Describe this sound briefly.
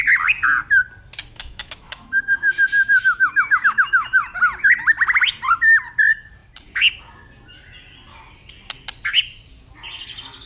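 White-rumped shama singing: long phrases of rapid, sweeping whistled notes.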